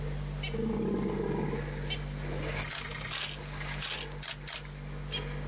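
Lions fighting an African buffalo: a low growl about half a second in, then several short, harsh, noisy bursts.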